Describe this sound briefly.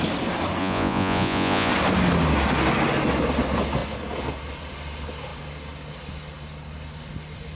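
NordWestBahn diesel multiple unit passing close by.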